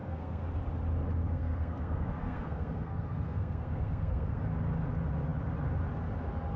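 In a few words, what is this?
boat motor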